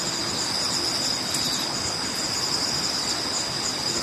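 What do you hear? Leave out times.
Chorus of night insects calling.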